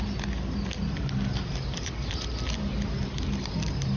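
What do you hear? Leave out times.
Adhesive tape being pulled and pressed onto a small tissue-paper packet by hand.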